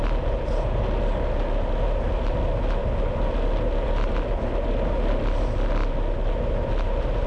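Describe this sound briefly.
Steady rushing wind noise on the microphone with a deep rumble, broken by frequent short knocks and rattles, as from moving fast downhill over rough ground.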